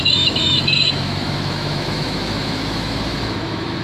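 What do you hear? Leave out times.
Street traffic: motorcycle and car engines running over a steady road and wind noise.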